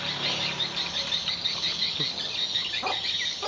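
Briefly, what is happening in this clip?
Steady outdoor chorus of rapid, high chirping from small animals.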